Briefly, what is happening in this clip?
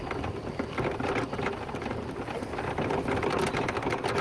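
Bicycle being ridden: a constant clatter of rattles and clicks over a steady hum.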